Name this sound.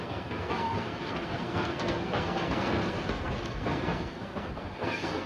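streetcar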